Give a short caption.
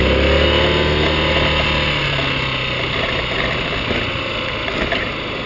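Small motorbike engine revving.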